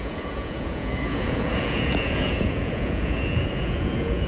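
R160 subway car running along the track, heard from inside the car: a steady rumble of wheels on rail with a faint, high wheel squeal coming and going, and one sharp click about two seconds in.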